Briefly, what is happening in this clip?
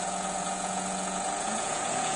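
Electric motor and fan of a 1920 AEG Radiopur hair dryer running up as the supply voltage is turned up, a steady whirring hum that gradually gets louder. This is its first run after restoration.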